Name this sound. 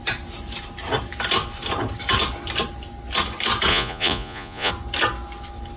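metal parts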